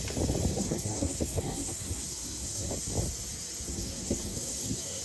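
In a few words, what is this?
brazing torch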